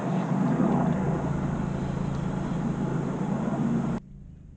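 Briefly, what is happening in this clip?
Outdoor riverbank ambience: a steady low hum with slow swelling rumbles, and a few brief clicks and rattles.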